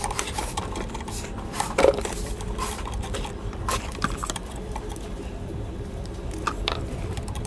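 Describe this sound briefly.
Ratchet and 10 mm socket clicking in short quick runs, with light metal tool clinks, as the bolts holding a golf cart engine's RPM limiter are backed out.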